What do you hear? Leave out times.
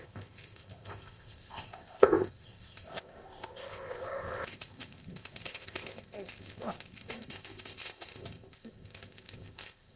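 Free-range chickens clucking around a yard.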